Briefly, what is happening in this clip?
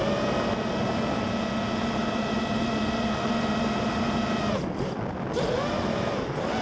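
A racing quadcopter's four brushless motors and propellers whining, heard through the onboard camera with wind rush on its microphone; the pitch drifts up and down with throttle.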